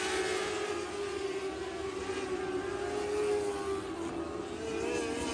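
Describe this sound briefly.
Several lightning sprint cars' engines running at high revs as they circle a dirt oval, blending into one sustained, wavering whine.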